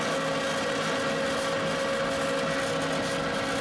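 Wood pellet mill running steadily under load, pressing sawdust into pellets: an even mechanical hum with a constant mid-pitched whine.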